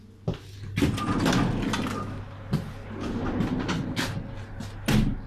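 Doors in an electric suburban train carriage being handled: rattling and clattering as a door is opened and passed through, then a single loud bang about four and a half seconds in as a door swings shut.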